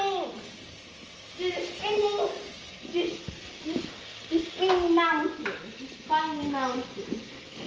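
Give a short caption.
A voice making short wordless 'oh' exclamations, about six of them, each sliding up and down in pitch, with faint clicks between them.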